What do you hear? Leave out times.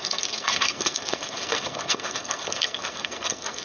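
Small metal screws and nuts clinking and rattling as they are handled and fitted to black aluminium extrusions.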